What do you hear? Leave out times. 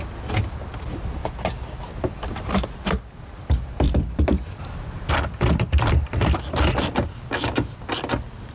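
Hard plastic and rubber parts being handled and pushed into place in a personal watercraft's engine compartment.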